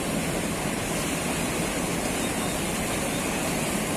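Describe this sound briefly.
Floodwater rushing steadily out through the open crest gates of the Somasila dam spillway and churning downstream, a constant wash of water noise.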